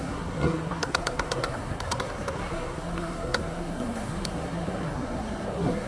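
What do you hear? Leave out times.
Mitsubishi traction elevator car riding upward: a steady low hum of the car in motion.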